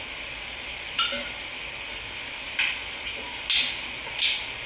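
Four faint, sharp mouth clicks and lip smacks from someone tasting a sip of fizzy beer, spaced about a second apart.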